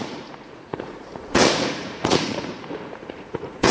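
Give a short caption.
Cutting Edge 'Breakout' fireworks cake firing shot after shot.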